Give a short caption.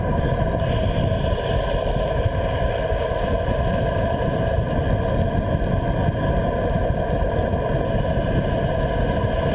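Steady rush of wind over a bicycle-mounted action camera's microphone while riding along a tarmac road, mixed with tyre and road rumble. The noise holds level throughout.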